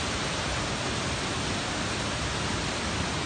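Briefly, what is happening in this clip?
Flash-flood debris flow of muddy water, mud and brush rushing down a rocky channel: a steady, loud rushing noise with no let-up.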